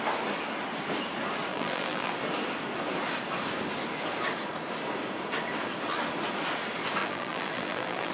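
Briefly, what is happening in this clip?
Freight train of log flatcars rolling past at close range: steady noise of steel wheels on rail, with frequent clicks and clatter as the wheels cross rail joints.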